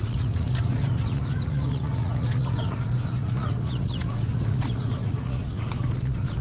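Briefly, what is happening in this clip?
Chickens clucking.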